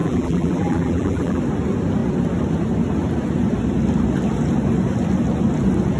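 Spa pool jets churning the water: a steady, low rushing of bubbling water.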